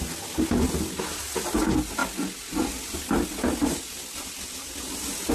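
Clear plastic refrigerator drawer being handled and washed in a kitchen sink: irregular knocks and scrapes of the plastic over a steady hiss.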